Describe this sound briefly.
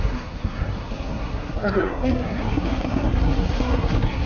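Wind rushing over the microphone of a mountain bike speeding downhill, with the bike clattering and rattling over the rough dirt trail.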